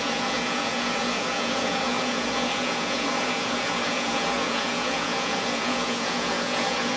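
Pet grooming stand dryer blowing a steady rush of air, with a constant low motor hum underneath.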